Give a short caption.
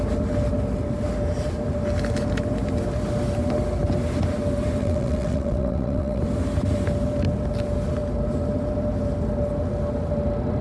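Interior of a city bus on the move: steady engine and road rumble with a constant whine, and a few sharp knocks and rattles from the body.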